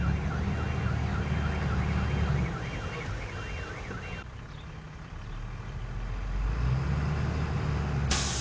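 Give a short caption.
Diesel engine of heavy earthmoving machinery working under varying load, rising and falling several times.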